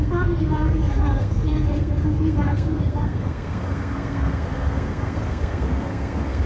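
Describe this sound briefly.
Steady low rumble of a Mount Washington Cog Railway train running up the mountain.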